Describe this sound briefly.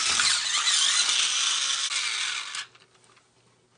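Tamiya Lunchbox Jr's small battery-powered electric motor and gearbox whirring steadily with the wheels spinning freely.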